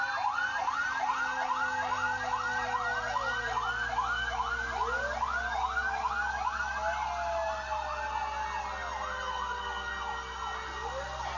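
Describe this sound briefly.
Several fire-truck sirens sounding together, heard from inside a fire truck's cab.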